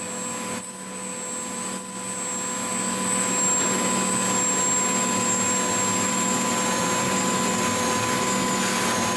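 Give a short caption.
Internal grinding machine running with coolant pouring onto the work: a steady mechanical noise with a constant hum and whine.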